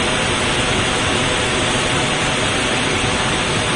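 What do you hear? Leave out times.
Pressure cooker whistle: steam hissing steadily out under the weight valve of a United pressure cooker as it vents at full pressure.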